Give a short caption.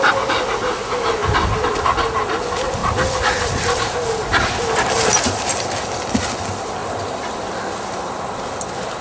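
A lurcher panting close by, with a few sharp clicks and knocks along the way.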